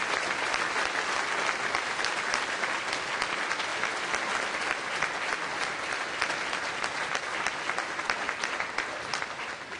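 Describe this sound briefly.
Audience applauding.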